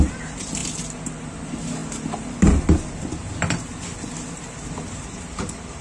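Wet, soft scrubbing and handling of a small metal airgun part with a soapy sponge in a stainless steel sink, with two sharp knocks close together a little before the middle and a few light clicks after.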